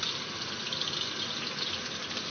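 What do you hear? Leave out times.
Round scad (galunggong) frying in hot oil in a wok: a steady sizzle with scattered crackles.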